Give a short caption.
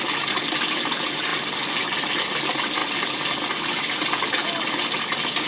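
Steady rush of water from a small waterfall feature pouring into a pool, very loud and unbroken.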